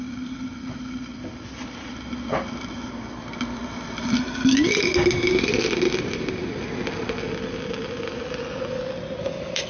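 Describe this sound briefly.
Sodium metal reacting violently with bromine and water in a glass flask. A steady humming tone sinks slightly.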